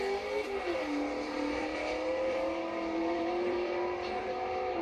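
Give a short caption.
A drag-racing engine launching and accelerating hard.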